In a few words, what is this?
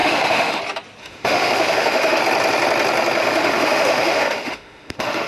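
sewing machine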